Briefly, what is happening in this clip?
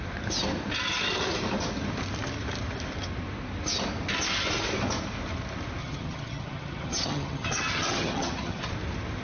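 A peanut packing machine running.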